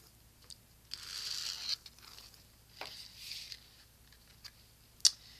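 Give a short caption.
Cardstock being handled on a craft mat.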